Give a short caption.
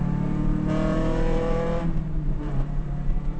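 Rally car engine heard from inside the cabin under hard driving.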